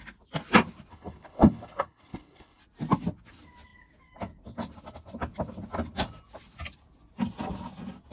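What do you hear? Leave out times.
Scattered clicks, clinks and knocks of a Stihl MS660 chainsaw being taken apart by hand: the bar nuts loosened, the side cover pulled off, and the bar and chain lifted off and set down on a wooden bench.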